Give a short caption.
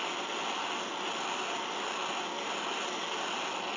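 Handheld propane torch burning with a steady, even hiss as its flame heats the pressed-on inner bearing of a differential pinion so it can be freed from the shaft.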